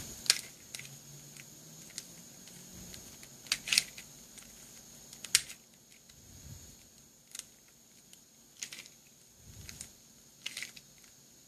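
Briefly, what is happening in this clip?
A plastic 2-Layers Star Super Square twisty puzzle being turned by hand: irregular sharp clicks and clacks as its layers slide and snap into place, with a few dull thumps from handling.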